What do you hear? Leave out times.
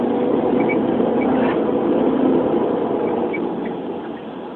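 Heavy Volvo truck diesel engines running steadily.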